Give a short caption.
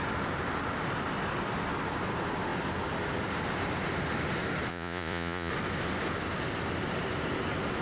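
Steady aircraft noise on an airport apron: an even rush of turbine-type noise with a low hum underneath, holding unchanged throughout.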